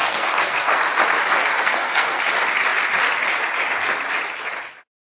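Audience applauding, many people clapping steadily, cut off abruptly about five seconds in.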